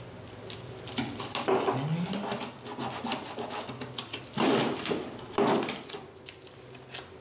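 Hands rubbing and pressing strips of masking tape down onto a Depron foam wing, a soft scratchy rubbing with louder scrapes about one and a half, four and a half and five and a half seconds in.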